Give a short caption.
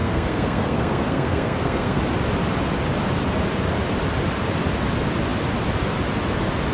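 Beas River's fast white-water rapids rushing over boulders: a loud, steady wash of water.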